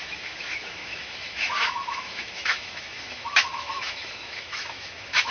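Wire-mesh sieve knocked against the rim of an aluminium basin while sifting palm sugar: four sharp knocks, each with a short metallic ring.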